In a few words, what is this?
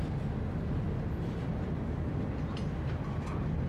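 freight train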